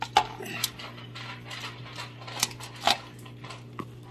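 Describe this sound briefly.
Loose pipe tobacco being pinched from a tin and pressed into a pipe bowl over an aluminium foil pie pan.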